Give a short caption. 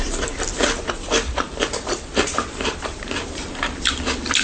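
Close-miked chewing and biting of rice and chicken curry eaten by hand, with irregular crunchy clicks and mouth noises, and the wet squish of fingers mixing rice into the curry on the plate.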